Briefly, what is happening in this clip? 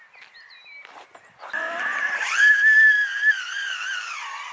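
High-pitched electric motor whine from a single-motor 3500 W electric skateboard driven on grass.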